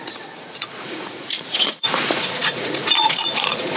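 Light metallic clicks and clinks of bolts and the water pump guard plate being handled as the plate is unbolted and pulled off a motorcycle engine: a few scattered clicks at first, then a quick cluster of small clinks near the end.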